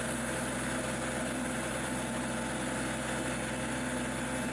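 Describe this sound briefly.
Kubota L3430 compact tractor's diesel engine running steadily while the backhoe's hydraulics swing and raise the boom. A few short, faint high-pitched squeaks come and go.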